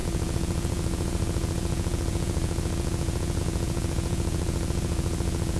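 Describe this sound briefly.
Steady low electrical hum with a buzz and an even layer of hiss, with no programme sound over it: the noise floor of an old VHS tape playing through its blank end credits.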